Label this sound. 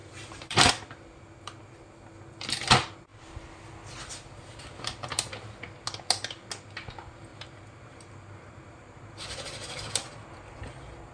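plastic bag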